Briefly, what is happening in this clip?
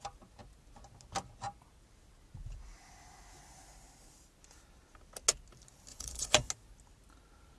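Detachable faceplate of a Jameson JS-8400 car stereo being released and pulled off.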